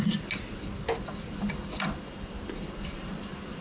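A few faint, short clicks in the first two seconds, then quiet: small handling sounds of balance-lead wires, a plastic connector and a small screwdriver being worked at a push-in terminal block.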